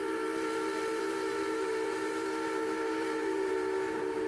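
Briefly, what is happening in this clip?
Steam whistle of the paddle steamer Krippen blowing one long, steady blast, several notes sounding together as a chord.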